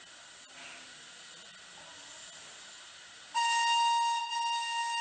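FS Gr 640 steam locomotive standing with a steady steam hiss, then, about three and a half seconds in, its steam whistle gives one loud blast on a single steady note, held for about two seconds before cutting off.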